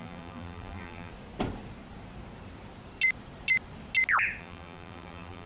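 Three short high-pitched beeps about half a second apart, the last trailing into a quick falling squeak; a soft knock is heard about a second and a half earlier.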